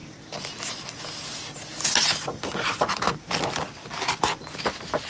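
Paper rustling and soft clicks as a page of a picture book is turned by hand and the book is pressed open, with one sharper tap about one and a half seconds in.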